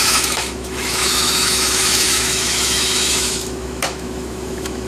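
Lego 9-volt train motor whirring as the locomotive runs in reverse along the metal-railed track; the whir stops a little before four seconds in. A few sharp clicks follow.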